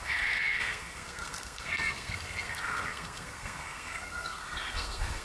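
Birds calling: a few short, harsh calls, the loudest about half a second in and another near two seconds, with fainter ones after.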